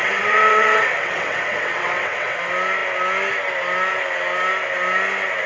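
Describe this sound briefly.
Snowmobile engine running under way.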